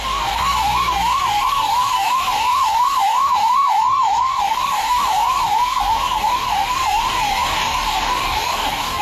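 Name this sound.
ambulance siren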